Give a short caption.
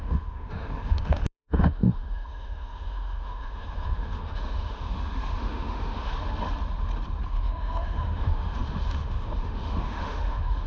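Wind buffeting the microphone over water rushing and splashing along the hull of a sailing kayak moving through choppy water.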